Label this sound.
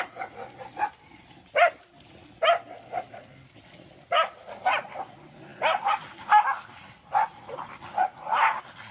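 dog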